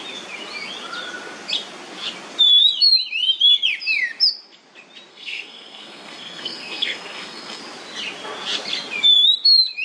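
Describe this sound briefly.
Oriental magpie-robin singing: four loud bursts of rapid, sliding whistled notes, with softer chirps between them. Between the bursts, a steady hiss comes and goes.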